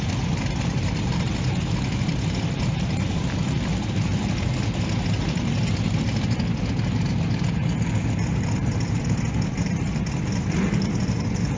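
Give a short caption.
Twin-turbocharged Pro Line 481X V8 of a 1970 Ford Falcon XW drag car idling steadily, loud and low-pitched.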